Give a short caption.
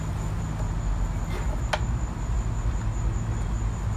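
Crickets trilling steadily in a high, thin, unbroken note, over a low rumble.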